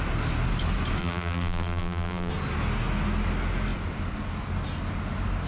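Scattered light clicks and taps of a radiator guard being handled and fitted against a motorcycle's radiator, over a steady low background hum, with a few faint high chirps that sound like birds.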